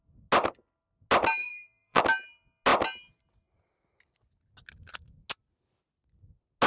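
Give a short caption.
Smith & Wesson Bodyguard 2.0 .380 ACP pocket pistol being fired.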